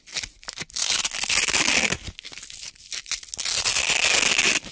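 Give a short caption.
Velcro (hook-and-loop) circles pulled apart close to the microphone over and over.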